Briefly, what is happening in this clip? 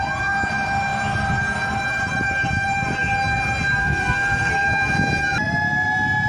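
Siren wails rising and falling over and over, several overlapping, over street noise.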